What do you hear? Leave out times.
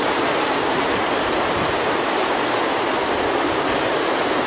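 Steady rushing of whitewater from a river rapid's breaking wave-hole.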